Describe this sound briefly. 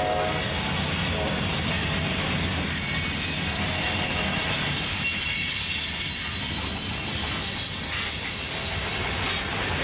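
A freight train's cars of hoppers, gondolas and coil cars rolling past with a steady rumble and the clack of wheels on rail joints.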